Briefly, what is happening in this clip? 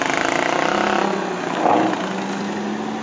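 A motorcycle and several muscle cars, Dodge Challengers among them, pulling away one after another and accelerating hard. The engines rev loudly in repeated bursts, pitch rising as they speed off.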